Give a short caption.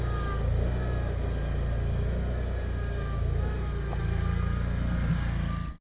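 Gravely zero-turn mower with a leaf-collection bagger, engine running steadily as it drives across a lawn, with a faint wavering whine above the engine.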